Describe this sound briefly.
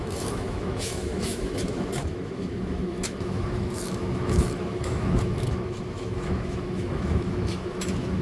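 Ratcheting wrench clicking in short runs as it backs out the screws holding down a condenser fan guard, over a steady mechanical hum.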